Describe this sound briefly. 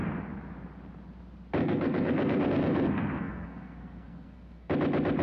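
German machine gun firing three long bursts at a very high rate, each burst a fast burp of shots that rings out in an echoing tail after it stops, over a steady low hum.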